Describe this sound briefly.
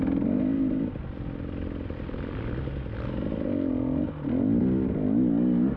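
The two-stroke engine of a KTM 300 EXC enduro motorcycle being ridden off-road. Its pitch rises and falls again and again with the throttle.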